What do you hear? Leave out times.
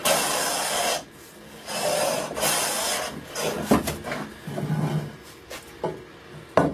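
Hand plane taking shavings off a wooden frame piece.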